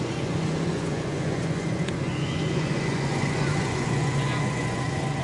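An engine running steadily with a low drone, its pitch dropping slightly about three and a half seconds in.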